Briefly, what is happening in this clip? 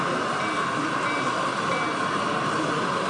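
Model diesel locomotive and freight train running along the layout track: a steady rolling hum.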